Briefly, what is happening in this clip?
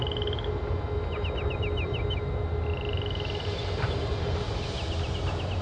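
Animal calls outdoors.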